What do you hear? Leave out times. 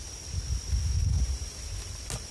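Steady high-pitched insect trill.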